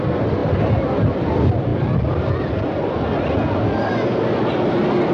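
Busy street ambience: the chatter of a crowd over a steady rumble of traffic, with no one voice standing out.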